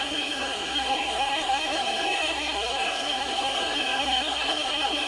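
Mini lathe running with a steady high whine while a spring-holder form tool cuts a 5/16-inch radius on the end of a 1018 steel rod.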